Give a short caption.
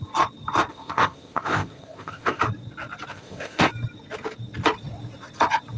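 Kitchen knife chopping green pepper on a plastic cutting board.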